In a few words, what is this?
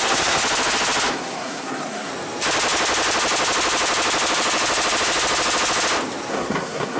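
machine gun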